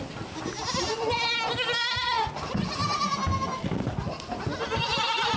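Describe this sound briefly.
Goat kids bleating.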